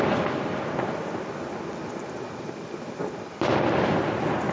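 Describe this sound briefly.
Aerial firework shells bursting.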